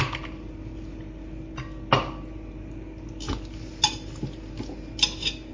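Pieces of raw lamb being put by hand into the nonstick cooking bowl of a Moulinex Cookeo multicooker, on top of chopped onion, with about half a dozen separate soft knocks and clinks against the pot.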